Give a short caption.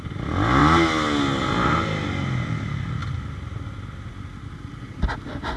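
Motorcycle engine running.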